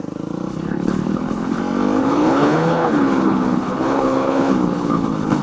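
Yamaha WR250R dual-sport motorcycle's single-cylinder four-stroke engine accelerating, its pitch rising to about two and a half seconds in, then dropping as the throttle eases, a second shorter rise, and easing off again near the end.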